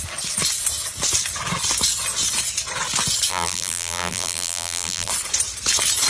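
Hooves of two ridden horses striking a dirt track in a quick, uneven patter of many beats.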